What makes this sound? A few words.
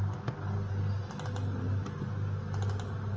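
mouse and keyboard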